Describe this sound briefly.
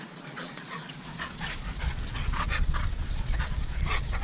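Two dogs play-wrestling on grass, panting, with many short scattered clicks and rustles.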